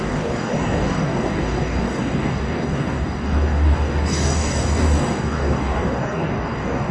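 MTA track geometry car running along elevated steel track, a steady heavy rolling noise of wheels on rail. About four seconds in, a high wheel squeal sounds for about a second as it takes the curve.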